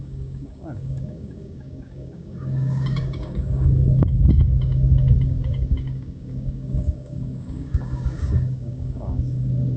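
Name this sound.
censor bleep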